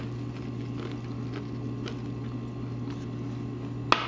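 A steady low hum, with a few faint soft ticks from a seasoning shaker being shaken over a bowl, and a brief vocal sound about four seconds in.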